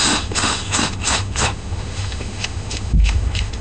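Close-miked eating of wide starch noodles from a bowl: a quick string of short wet slurping noises in the first second and a half, then softer chewing, with a low thump about three seconds in.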